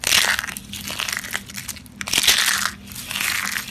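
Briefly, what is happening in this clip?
Dry soap being crushed.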